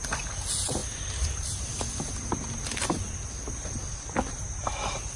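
A cast net being tugged loose from a rock in shallow creek water: faint, scattered small splashes and clicks, about one every half second to second, over a low steady rumble of wind on the microphone.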